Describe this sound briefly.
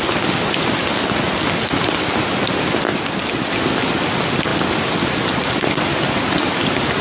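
Wood campfire burning: a steady soft hiss with scattered sharp crackles and pops, two of them louder than the rest.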